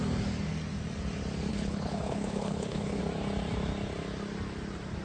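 Engine of a road vehicle running nearby with a low steady hum, easing off a little in the second half.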